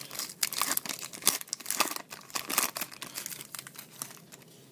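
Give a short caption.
Foil wrapper of a Topps Chrome trading-card pack crinkling and tearing as hands pull it open.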